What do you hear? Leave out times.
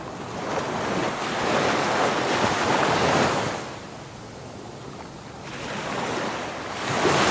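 Sea surf: waves washing in one after another.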